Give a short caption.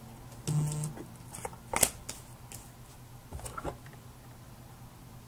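Tarot cards being handled and laid out: scattered soft taps and rustles.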